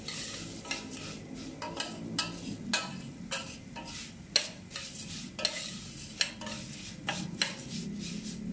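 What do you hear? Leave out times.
Metal spoon stirring and scraping vermicelli around a stainless steel pot, with many small clicks of the spoon against the pot and a light frying sizzle as the vermicelli browns.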